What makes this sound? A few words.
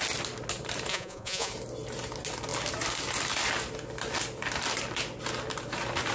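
packaging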